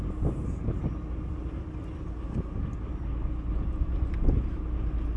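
Boat engine running steadily at idle: a low rumble under a constant hum, with wind rumbling on the microphone.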